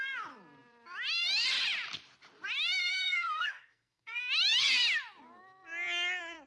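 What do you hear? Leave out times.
Domestic cat caterwauling: a string of about seven loud, drawn-out yowls that rise and fall in pitch, ending in one long, nearly level wail. These are the yowls of cats mating.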